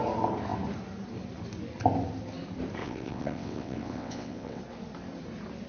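Hall noise from a school band settling on a stage before playing: low murmuring voices and small knocks, with one sharp knock about two seconds in.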